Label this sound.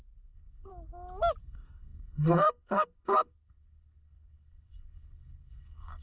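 goose call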